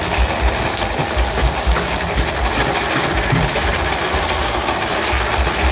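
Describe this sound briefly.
Battery-powered ZP1001 RC crawler's electric motor and gearbox whirring steadily as it crawls over loose gravel, its tyres crunching on the stones, with uneven low thumping throughout.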